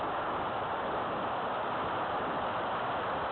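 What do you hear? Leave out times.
Airflow rushing over a keychain camera mounted on the wing of an Easy Glider Pro RC glider in flight: a loud, steady hiss of wind on the microphone, with no distinct tones.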